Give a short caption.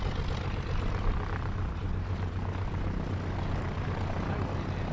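Propeller-driven piston aircraft engine running steadily with a deep, even drone.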